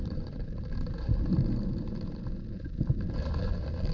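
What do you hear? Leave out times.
Scuba diver breathing underwater: a regulator hiss with each inhalation, four breaths in all, between stretches of rumbling, gurgling exhaled bubbles.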